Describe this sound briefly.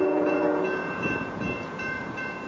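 Diesel locomotive air horn sounding a chord for an approaching train.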